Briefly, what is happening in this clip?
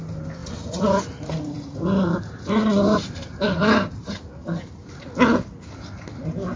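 Beagle puppies play-growling in short repeated bursts as they wrestle.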